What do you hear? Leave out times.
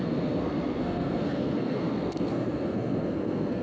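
Steady cabin noise inside an Airbus A321 airliner descending on approach with its flaps out: an even rush of engine and airflow noise with a faint steady hum.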